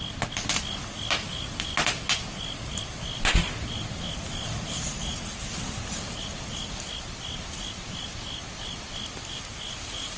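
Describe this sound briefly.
Fire burning in leaves and bamboo around a bee nest, with scattered sharp cracking pops.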